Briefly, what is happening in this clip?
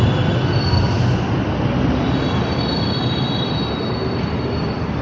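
A passing train with its wheels squealing: thin high-pitched tones that come and go over a steady low rumble.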